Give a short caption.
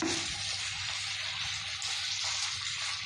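Onions, mushrooms and bacon sizzling steadily in a frying pan as a wooden spatula stirs them.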